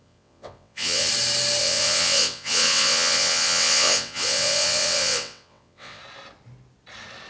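Electric motors and gearing of an RC Volvo EC160E excavator whining as the bucket is curled: three runs of about a second and a half each, each holding a steady tone with a high, grinding hiss, then a fainter run near the end. The machine is quite noisy, as electric RC excavators are.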